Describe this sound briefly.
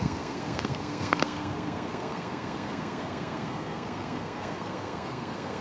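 Steady outdoor ambience of a splashing water fountain and traffic noise.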